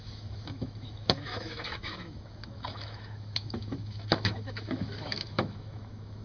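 Scattered light knocks and clatter of kayaks and paddles being handled at the water's edge, over a steady low hum.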